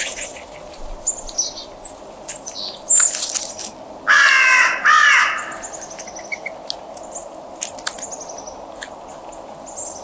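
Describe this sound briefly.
Crows pecking at a pile of seed on gravel: a scatter of sharp taps and clicks.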